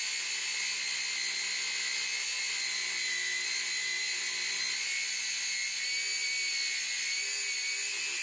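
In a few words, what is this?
angle grinder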